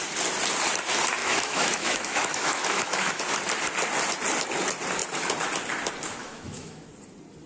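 Audience applauding: dense clapping from a large crowd that fades away about six to seven seconds in.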